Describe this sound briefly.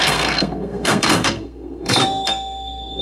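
1974 Gottlieb Out of Sight electromechanical pinball machine in play.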